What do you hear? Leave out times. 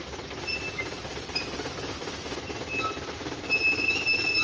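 Steam whistle of a replica Type A vertical-boiler Climax geared logging locomotive: a short blast.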